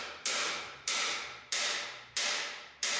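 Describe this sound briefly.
Hammer blows on the steel air slide of a homemade steel smoker, knocking at the slide plate stuck in its freshly welded housing to drive it out.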